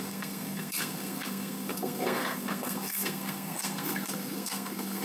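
Metal chopsticks clicking and tapping against ceramic bowls at irregular moments, the sharpest click about half a second in. A faint steady low hum runs underneath.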